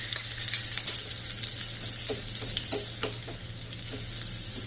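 Chopped garlic and cumin seeds sizzling and crackling in hot ghee in a pan for a tadka, stirred, with a few short scrapes of the spoon between about two and three and a half seconds in.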